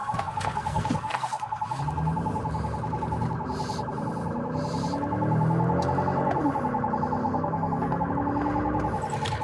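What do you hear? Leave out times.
Police car siren heard from inside the cruiser's cabin, a steady fast-warbling tone, over the car's engine revving up and easing off through the gears under hard driving.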